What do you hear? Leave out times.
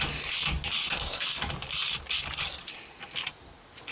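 Hand ratchet clicking in short irregular runs as it backs out the bolts of the front wheel hub's centre piece.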